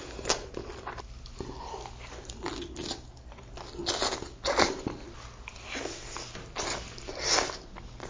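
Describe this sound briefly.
Close-up eating sounds: a person chewing food with crisp crunching bites and wet mouth clicks, over a steady faint low hum.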